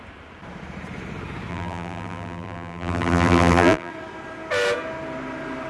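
Traffic on a rain-soaked road. A vehicle swishes past on the wet surface, growing louder for about a second and cutting off suddenly. A short vehicle horn toot follows a second later, over a steady hiss of rain and engine hum.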